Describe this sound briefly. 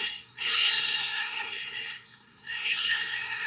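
A flock of trumpeter hornbills calling.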